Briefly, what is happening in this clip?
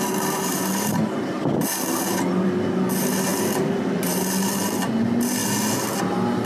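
Stick (arc) welding inside a cracked truck rear axle housing tube: the arc crackles and hisses in short runs broken by brief pauses, over a steady low hum.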